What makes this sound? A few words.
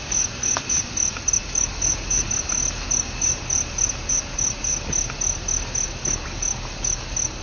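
insect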